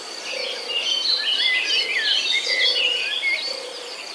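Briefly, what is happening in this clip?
Several birds chirping and trilling in quick, overlapping calls over a steady high insect drone.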